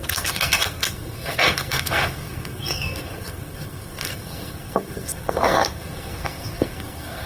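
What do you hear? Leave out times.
Scattered short clicks, crinkles and rustles of masking tape and a metal thermostat housing being handled and fitted over a taped engine head.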